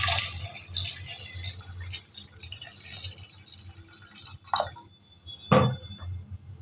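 Water being poured into an aluminium pot of sweet potatoes. It splashes strongly at first, then thins to a fainter trickle as the stream stops. Two short, sharp knocks follow near the end.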